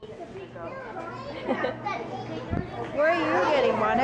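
Children's high-pitched voices with other indistinct talk, growing louder in the last second or so.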